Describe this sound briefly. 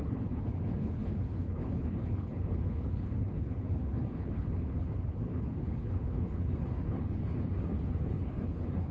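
Toei 5500-series subway train running in the tunnel, heard from inside the car: a steady, loud rumble of wheels and running gear.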